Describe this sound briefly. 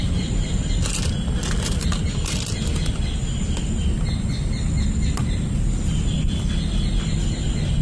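Black plastic toy train track pieces clicking as they are joined together.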